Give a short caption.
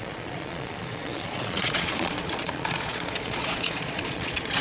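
Axial SCX10 III Jeep CJ-7 RC rock crawler clambering over boulders: tyres and chassis scrabbling, knocking and scraping on rock and crunching dry leaves.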